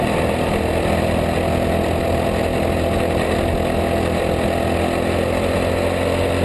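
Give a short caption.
A caged racing kart's small engine running hard under racing, heard onboard close to the engine. The sound is loud and steady, its pitch rising and falling slightly.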